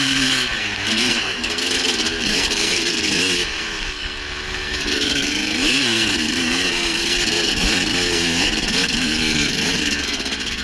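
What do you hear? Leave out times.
Dirt bike engine running under way, its pitch rising and falling again and again as the throttle opens and closes.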